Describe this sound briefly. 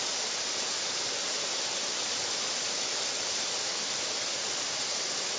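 Small waterfall pouring over a stone ledge into a pool: a steady, even splashing rush of falling water.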